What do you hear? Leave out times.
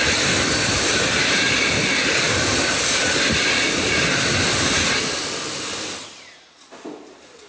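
Dyson Airblade AB14 hand dryer switching on as a hand enters the slot, blowing a loud, steady jet of air with a high whine.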